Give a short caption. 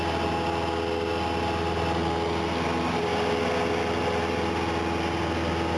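Cessna 172SP's four-cylinder Lycoming engine and propeller running steadily in flight, heard from inside the cockpit as an even drone.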